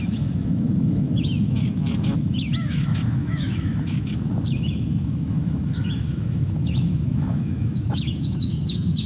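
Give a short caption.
Yard ambience: songbirds chirping, in two busy flurries of rapid calls, over a steady high-pitched hum and a low background rumble.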